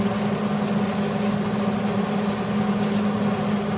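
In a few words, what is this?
range hood fan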